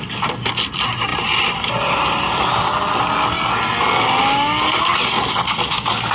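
A car engine running and revving up, its pitch rising about two thirds of the way in, played back through laptop speakers. There are scattered knocks near the start and again near the end.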